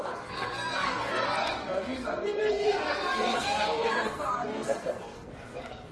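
Indistinct chatter: several voices talking over one another, fading somewhat near the end.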